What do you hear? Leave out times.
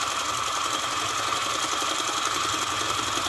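Small Sterno-fired vertical oscillating toy steam engine running steadily under its own steam, with a fast, even mechanical ticking from the oscillating cylinder and a steady high whistle.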